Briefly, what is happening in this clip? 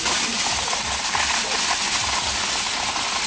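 Shopping cart being towed fast over a gravel road: a steady rushing noise full of constant rattling from the cart's wheels and wire basket shaking on the rough surface.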